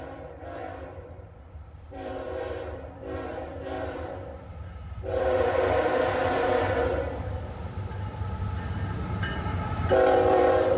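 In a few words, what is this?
freight train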